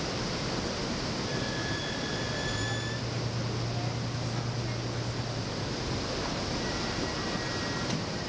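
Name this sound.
boat engine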